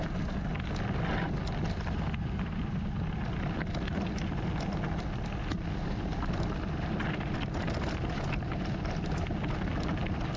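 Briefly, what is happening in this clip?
Mountain bike rolling down a dirt and stony singletrack: tyres crunching over earth and stones with frequent small clicks and rattles from the bike, under a steady low rumble of wind on the microphone.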